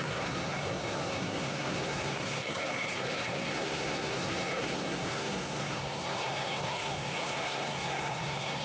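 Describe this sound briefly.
Combustion engine of an agria 9500 remote-controlled track mower, which drives a generator for its electric track motors, running under load while its underbody blade mows tall grass and scrub.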